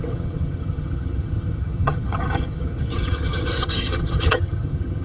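Indoor room tone: a steady low rumble with a faint constant hum, a brief hiss a little past halfway, and three sharp clicks near the end.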